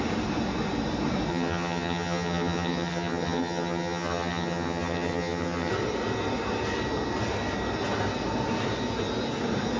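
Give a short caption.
High-speed homogenizer mixer for liquid soap running steadily under power: an electric motor's constant whine over an even rushing noise.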